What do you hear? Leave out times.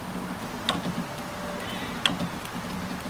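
Antique Märklin toy hot air engines running.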